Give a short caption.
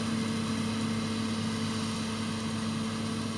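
John Deere 7800 tractor's six-cylinder diesel engine running steadily under load while pulling a cultivator.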